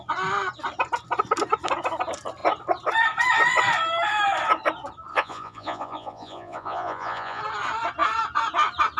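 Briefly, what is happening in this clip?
Roosters crowing and chickens clucking at feeding time.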